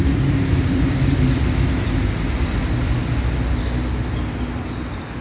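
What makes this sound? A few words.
traffic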